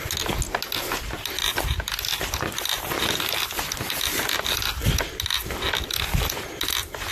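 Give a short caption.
Footsteps crunching over a muddy gravel track and dry grass.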